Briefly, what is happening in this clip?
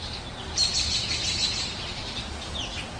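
Wild birds chirping and singing in short, scattered bursts, over a steady low rumble.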